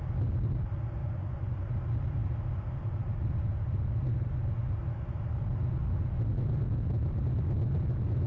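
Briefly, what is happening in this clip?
A loud, steady low rumble with a fainter hiss above it, unchanging throughout, with no calls or distinct events.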